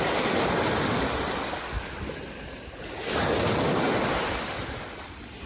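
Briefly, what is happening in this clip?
Ocean surf: waves breaking and washing in.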